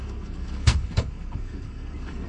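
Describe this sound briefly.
One outboard motor running at low speed in gear, a steady low rumble, as it swings the boat around.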